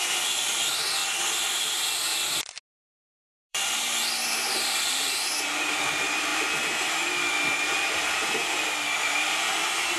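Electric hand mixer running steadily, its beaters whirring through batter in a plastic bowl, with a whine that wavers slightly in pitch. The sound cuts out completely for about a second near three seconds in, then carries on.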